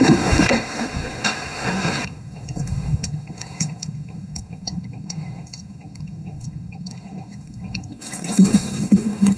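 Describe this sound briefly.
Fingers scratching and picking at old sealant around a shower tray's drain opening.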